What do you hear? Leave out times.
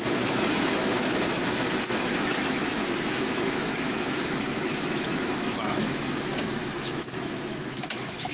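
Steady road and engine noise inside a moving car's cabin, with a few faint ticks.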